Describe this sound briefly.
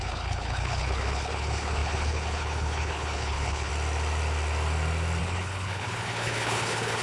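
John Deere 8210T tracked tractor's 8.1-litre six-cylinder diesel running under load while ploughing.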